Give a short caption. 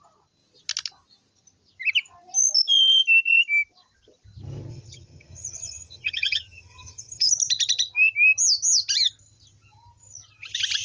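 Brown-chested jungle flycatcher singing in full voice: short bursts of varied whistles, chirps and fast rattling trills.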